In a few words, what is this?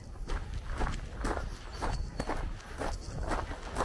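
footsteps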